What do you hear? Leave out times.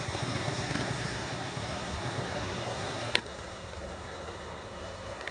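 Harley-Davidson V-twin motorcycle engines idling and pulling away in street traffic.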